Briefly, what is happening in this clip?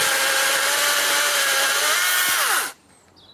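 Einhell GE-LC 36/35 LI 36 V cordless chainsaw running at full speed, cutting through a dry, seasoned log.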